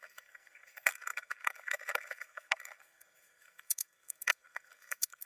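Duct tape pulled off the roll and torn into short strips: irregular crackling, then a few sharp clicks near the end.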